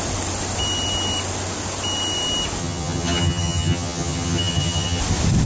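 Power liftgate on a Dodge Grand Caravan closing by itself, its warning beeper sounding four high, even beeps about one and a quarter seconds apart, with a single click between the second and third. Near the end a loud low rumble comes in.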